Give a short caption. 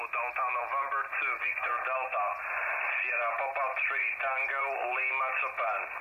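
Single-sideband voice from a Yaesu FT-817 shortwave transceiver's speaker.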